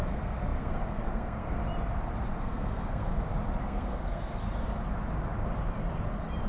19:48 Berlin Buch, Lietzengraben - wetland ambience